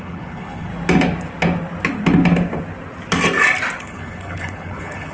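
A steel ladle knocks and scrapes against the inside of an aluminium pressure cooker while stirring and scooping soft boiled greens. There are a few light knocks, then a louder scrape about three and a half seconds in.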